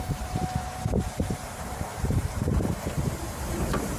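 A 2009 Chevrolet Tahoe's power liftgate closing: a steady tone through the first half, and a heavy thump about a second in as the gate shuts. A few lighter knocks follow, and there is a sharp click near the end.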